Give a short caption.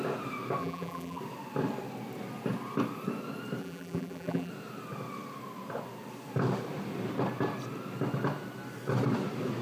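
Fireworks shells bursting in irregular succession, about a dozen bangs with echoes trailing off the buildings. Behind them a siren wails, slowly falling and rising in pitch.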